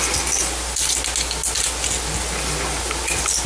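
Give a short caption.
Scattered small clicks and taps as a screwdriver works a small screw and thin copper wire is handled on a 3D-printed plastic battery adapter.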